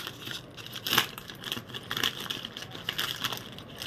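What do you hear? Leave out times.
Clear plastic packing bag crinkling as it is handled.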